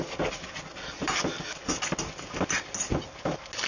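A metal spoon scraping and clinking against a stainless steel mixing bowl as mashed banana and rolled oats are stirred together, in irregular short knocks.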